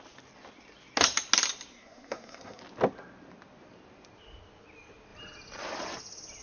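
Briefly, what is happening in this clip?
Scattered sharp clicks and knocks with a few short bursts of rustling, from gear being handled at a pickup truck and its pop-up camper.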